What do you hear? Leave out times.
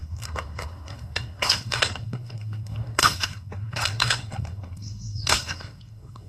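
Hard plastic toy guns clacking and clicking as they are handled and set down on a concrete floor: a string of sharp, irregularly spaced clicks, a few of them much louder than the rest.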